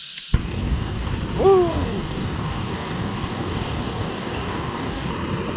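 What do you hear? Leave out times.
Gas canister stove: a few sharp clicks.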